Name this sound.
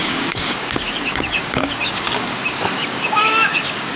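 hammer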